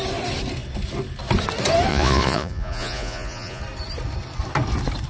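Electric motor and gear drivetrain of an Axial SCX6 RC rock crawler whining faintly as it creeps over rock. The whine rises in pitch briefly about two seconds in, and there are a few light clicks.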